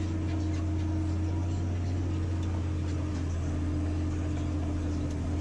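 Massey Ferguson 8210 tractor engine running steadily under load while pulling a disc harrow through wet ground, a constant low drone.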